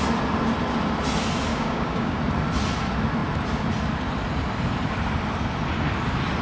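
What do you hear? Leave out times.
A freight train of empty coal hoppers rolling past, with the low hum of its GE ES44AC diesel locomotive running steadily.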